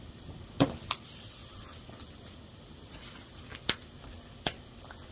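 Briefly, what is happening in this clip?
Paper cross-stitch chart booklets being handled and shuffled.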